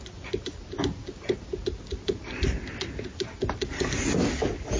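Stuart S50 model steam mill engine running slowly on compressed air, giving a faint, even knock about three times a second that is traced to the piston. A brief louder rustle comes about four seconds in.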